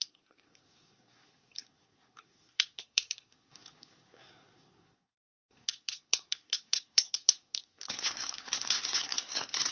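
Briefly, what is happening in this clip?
Close-miked crinkling and tearing as makeup items are handled, with quick runs of small clicks and taps. The sound comes in bouts.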